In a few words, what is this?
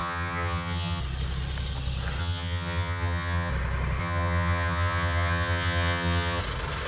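tractor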